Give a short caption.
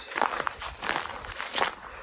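Footsteps crunching on gravel.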